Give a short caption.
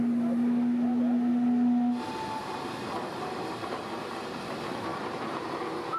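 Steam whistles on steam traction engines sounding over a steady hiss of escaping steam.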